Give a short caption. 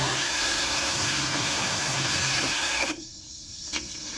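DeWalt Flexvolt 60 V battery chainsaw running steadily as it cuts a slab from a small log in an Alaskan chainsaw mill.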